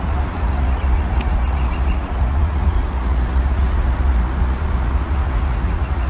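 Outdoor ambience: wind buffeting the microphone with a steady low rumble over background noise, and a few faint, short, high bird chirps.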